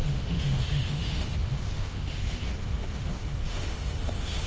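Outdoor morning ambience: faint bird chirps over a steady low rumble on the phone's microphone.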